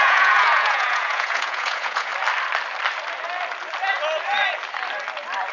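Baseball crowd in the stands cheering and clapping. A loud swell of many voices breaks out at the start and eases over the next seconds, with steady clapping and single shouts rising over it near the end.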